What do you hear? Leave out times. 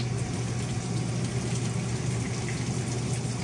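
Panasonic top-loading washing machine running: water pouring into the tub of clothes as it turns, over a steady low motor hum.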